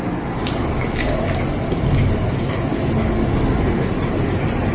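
A ginger cat biting and chewing a piece of shrimp held in a person's fingers: irregular wet clicking chewing sounds, starting about a second in.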